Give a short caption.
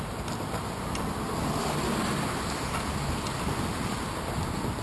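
Steady wind rumble on a handlebar-mounted GoPro Hero 2 microphone while riding a bicycle, mixed with car traffic on the bridge roadway alongside.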